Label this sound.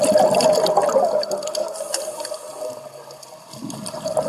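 scuba bubbles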